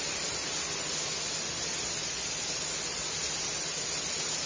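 Heavy downpour pelting the wet pavement: a steady, even hiss of rain with a faint low hum underneath.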